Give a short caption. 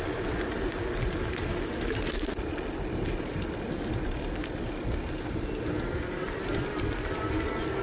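Steady noise of riding along in a moving vehicle: a deep, uneven rumble under a constant hum.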